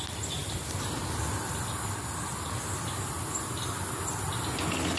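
Crickets chirring steadily over a low rumble, with a single thump about five seconds in.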